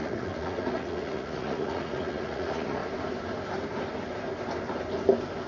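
Steady low mechanical rumble with a faint hum. One short sound comes about five seconds in.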